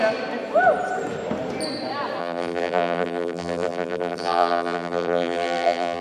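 Basketball-game sounds in a large gym: short sneaker squeaks on the hardwood court over the murmur of spectators' voices, with a couple of sharp thuds near the start.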